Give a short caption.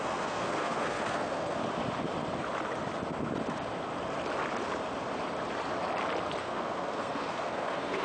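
Motor yacht running past on a river, heard as a steady rush of engine and wake, mixed with uneven water splashing and wind on the microphone.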